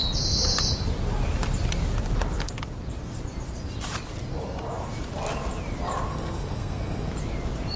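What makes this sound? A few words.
bird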